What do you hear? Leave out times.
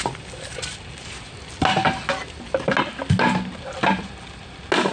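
A machete chopping green bamboo against a wooden log.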